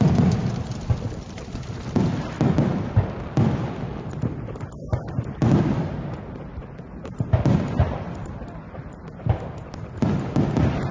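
Fireworks going off: a string of booms every second or two, each followed by crackling.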